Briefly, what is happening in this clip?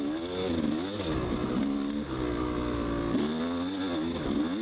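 Yamaha YZ250 two-stroke dirt bike engine revving up and down while riding, its pitch rising and falling repeatedly as the throttle is worked and gears change, with occasional sharp clicks and clatter.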